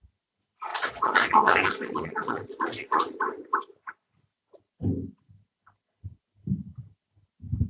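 Muffled rustling and clatter at the podium for about three seconds, then a few scattered low thumps, as the speaker leaves the microphones and the next person steps up.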